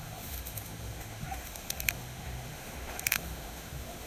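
Seawater heard from inside a submerged GoPro housing: a muffled, pulsing low rumble with faint gurgling. A few sharp clicks come about two seconds in and again a little after three seconds.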